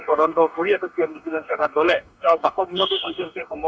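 Speech only: a reporter's voice talking continuously over a narrow-band line that sounds like a telephone.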